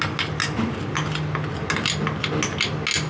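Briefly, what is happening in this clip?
Steel spoon clinking and scraping against a cut-glass bowl as semolina is spooned onto gram flour.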